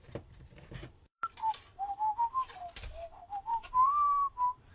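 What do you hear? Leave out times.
Small plastic clicks and rattles of a circuit board and button parts being handled.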